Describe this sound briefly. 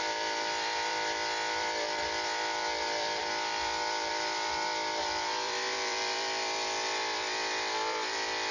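Electric dog grooming clippers running with a steady, unbroken buzz while shaving matted coat off a Yorkshire Terrier puppy.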